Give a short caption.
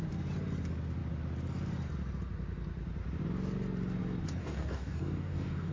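Polaris RZR Turbo side-by-side's engine running at low speed on a rocky trail, its pitch rising and falling with the throttle, heard from the cab. Scattered clicks and rattles of the machine over rock sit on top.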